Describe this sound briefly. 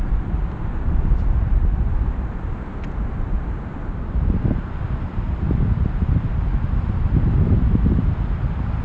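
Wind buffeting the camera microphone in gusts.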